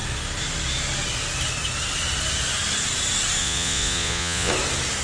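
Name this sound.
RC car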